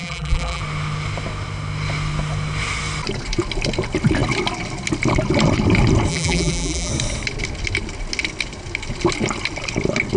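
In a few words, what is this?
scuba bubbles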